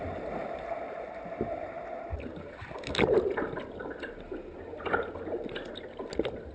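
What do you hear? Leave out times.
Muffled underwater sound of a swimming pool picked up by a submerged camera.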